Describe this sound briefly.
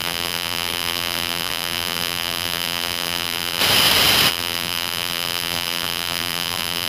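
Steady rush of wind and road noise on a motorcycle-mounted camera's microphone at riding speed, with a steady high whistle over it; the bike's engine is barely distinct beneath.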